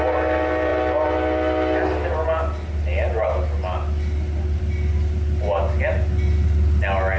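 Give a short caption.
Amtrak passenger train led by a GE P32AC-DM diesel locomotive arriving at a station.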